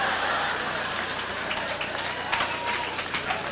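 Congregation applauding steadily, with some laughter mixed in.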